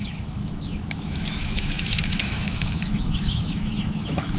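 Wind rumbling on the microphone at the water's edge, with faint bird chirps scattered through and a run of light clicks from about one and a half to two and a half seconds in.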